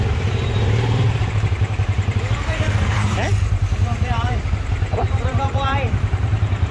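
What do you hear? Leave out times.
Motorcycle engine running steadily while riding along, a low pulsing engine note, with voices talking over it now and then.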